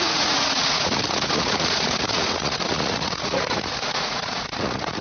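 Water rushing and a raft sliding through an enclosed water-coaster tube, with wind on the microphone, as a steady loud rush. A voice trails off in the first half-second.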